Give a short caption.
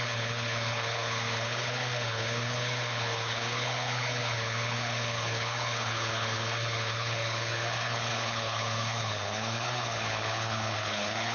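Large Stihl chainsaw powerheads driving an 87-inch bar on a double-ended Alaskan chainsaw mill, ripping through a big redwood log. After a rougher start.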